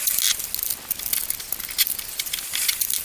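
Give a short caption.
Masking tape being pulled, torn and pressed onto a metal bearing housing: a run of crinkles and small ticks.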